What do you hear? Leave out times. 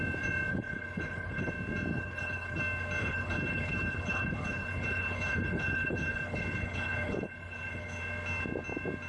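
Level-crossing warning bell ringing steadily over a low steady hum from the idling locomotive.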